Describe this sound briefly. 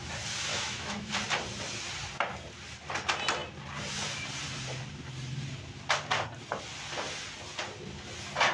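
Gloved hands rubbing, pressing and pulling apart a mass of patisa (soan papdi) dough on a greased slab, making irregular rasping and rubbing strokes. This is the stretching stage, where the cooked sugar mass is worked with flour until it separates into fine strands.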